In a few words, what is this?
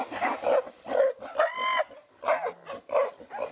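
gorilla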